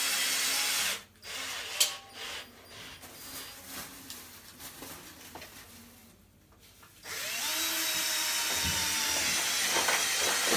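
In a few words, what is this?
cordless drill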